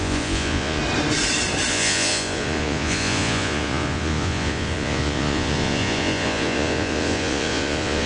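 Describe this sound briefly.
CN double-stack intermodal container freight train rolling past at track speed: a loud, steady rumble and rattle of the well cars' wheels on the rails, with faint high wheel squeal running through it.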